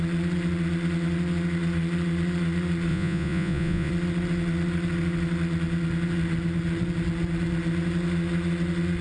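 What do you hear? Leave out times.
Tricopter's electric motors and propellers, heard on board, holding a steady hum.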